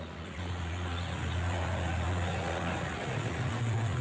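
A motor vehicle's engine running close by: a steady low hum that comes in about half a second in and rises a little in pitch near the end.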